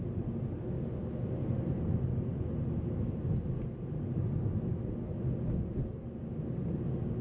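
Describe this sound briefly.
A 2008 Mazda 3's 2.0-litre four-cylinder petrol engine running steadily while the car is driven, heard from inside the cabin. Its note shifts a little up and down as it goes.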